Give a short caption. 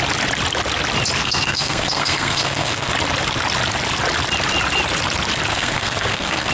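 A stream running steadily with a constant trickling, pouring rush of water.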